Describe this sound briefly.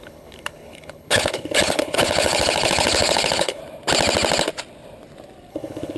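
Airsoft rifle firing full-auto bursts of rapid shots.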